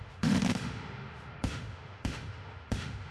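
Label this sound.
fireworks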